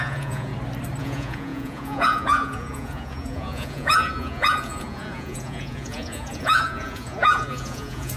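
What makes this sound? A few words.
dog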